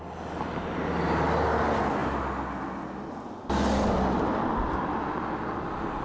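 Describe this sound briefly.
Mercedes-Benz CLC C220 CDI four-cylinder diesel coupe driving past several times, each pass a swell of engine and tyre noise that rises and fades.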